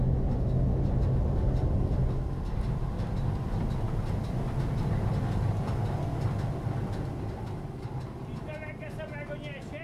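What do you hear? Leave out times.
Electrically driven grain mill's machinery running, with a steady low hum and a fast, rhythmic clatter: the 'beat' of the working mill.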